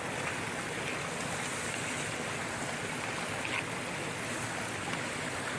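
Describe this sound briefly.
Mountain stream rushing steadily, with a couple of small clicks.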